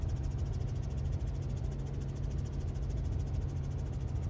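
Helicopter engine and rotor heard from inside the cabin in flight: a loud, steady low drone with a fast, even flutter.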